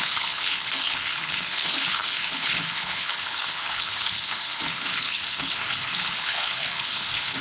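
Potato sticks sizzling as they fry in mustard oil in a metal kadai, with a steel spatula scraping and clicking against the pan as they are stirred. The sizzle holds as a steady hiss, broken by frequent sharp ticks.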